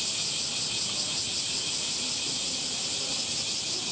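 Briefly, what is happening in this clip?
Chorus of cicadas: a steady, high-pitched hiss with a fast shimmering pulse.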